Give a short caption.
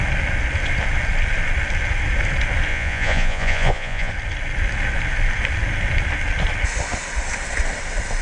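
Wind buffeting the microphone and bicycle tyre and road noise while riding at speed.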